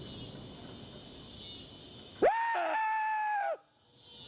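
The low rumble left by the bridge demolition blast dies away under a steady high chorus of insects. About halfway in, a loud high call starts: it glides up, holds for about a second and falls away. The same call comes again near the end.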